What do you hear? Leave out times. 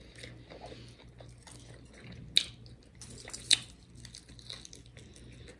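Close-up chewing and biting into crispy fried chicken wings.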